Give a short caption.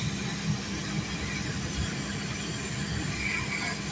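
Large boat-handling forklift running steadily as it drives slowly across the yard with a boat raised on its forks, with a low, even hum throughout.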